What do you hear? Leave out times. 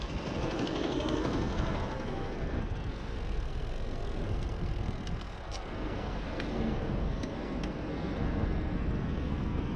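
Steady rumble of wind on a bicycle rider's action-camera microphone, mixed with city road traffic, as the bike rides along.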